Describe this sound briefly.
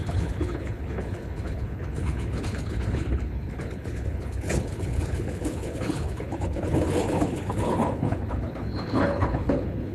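Freight train of covered hopper cars rolling past close by: a steady rumble of wheels on rail with scattered clicks and knocks.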